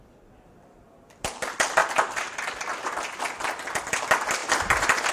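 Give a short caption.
A near-silent pause.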